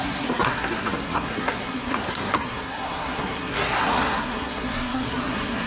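Sharp metallic clicks of a climbing rope being clipped into a quickdraw's carabiner, several in quick succession, then a short hiss about three and a half seconds in, over a steady low hum.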